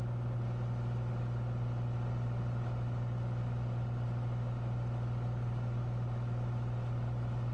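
Cessna 182's piston engine and propeller droning steadily at climb power just after takeoff, a low, even drone with no change in pitch.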